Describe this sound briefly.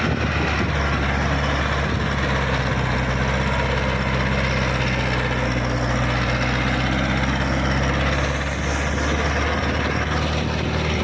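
Massey Ferguson 385 tractor's diesel engine working hard under load as it pulls a sand-laden trolley up out of a sand pit, a steady heavy engine note that wavers in pitch. Its black exhaust smoke marks the engine straining under the load.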